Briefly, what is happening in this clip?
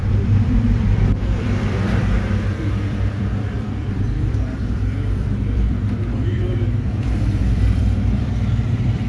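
A steady low hum, with faint, muffled voices under it.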